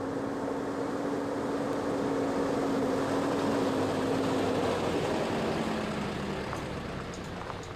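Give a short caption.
Pickup truck towing an empty flatbed trailer drives up and passes close by.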